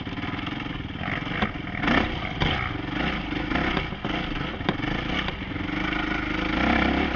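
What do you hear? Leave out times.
Dirt bike engine running under the rider, its revs rising and falling as it climbs a rough trail, with rattling from the bike over the ground and a few sharp knocks.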